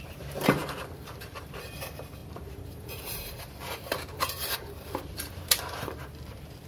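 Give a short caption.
Scattered light taps and clicks.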